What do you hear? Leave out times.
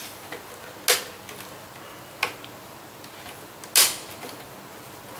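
Plastic side locks of an HP 15 laptop's bottom case snapping into place as its edges are pressed: about seven sharp, irregular clicks.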